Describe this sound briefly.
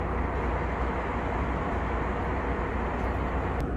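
Steady cabin noise inside an Airbus A321neo in flight: airflow and engine drone over a deep rumble.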